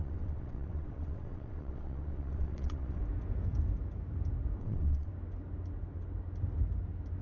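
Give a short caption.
Steady low rumble of road and tyre noise heard inside a car cruising on a freeway, with a couple of faint clicks.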